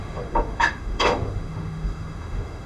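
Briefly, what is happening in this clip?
A few light clinks of kitchenware at the stovetop, three short ringing taps in quick succession, over a steady low hum.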